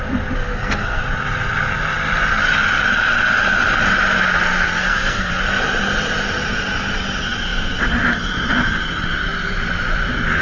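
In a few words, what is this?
ATV engine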